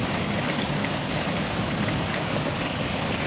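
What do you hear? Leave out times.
Heavy rain pouring steadily, a dense even hiss, with muddy floodwater running across the ground.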